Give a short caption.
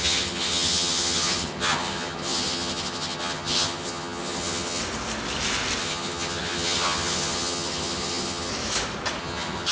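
Hands and a cloth rubbing over a pine board and its hardwood runner.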